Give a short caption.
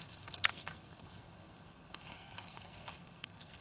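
Campfire wood being shifted and handled.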